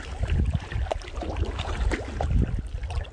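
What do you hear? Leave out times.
Water lapping and splashing against a plastic kayak's bow as it is paddled across the lake, over a steady low rumble.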